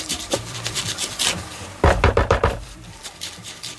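Foam ink blending tool with a wooden handle rubbed over a paper tag in quick scuffing strokes, the loudest run about two seconds in.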